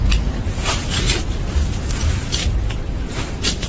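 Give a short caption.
A small hand trowel digging into a loose soil mound: many short, irregular scrapes and crunches as the blade stabs and scrapes the earth, over a low rumble.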